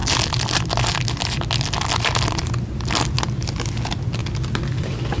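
Shiny wrapper of a trading card pack being torn open and crinkled by hand: a dense run of sharp crackles that thins out after about three and a half seconds.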